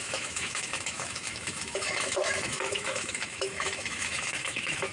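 Metal spatula scraping and clinking against a metal kadai while fried prawns are lifted out onto a steel plate, with a run of sharp clinks and a brief ringing of the metal. Hot mustard oil sizzles faintly underneath.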